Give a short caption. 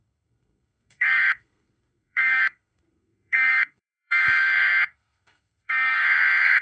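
Emergency Alert System SAME data tones: six buzzing bursts.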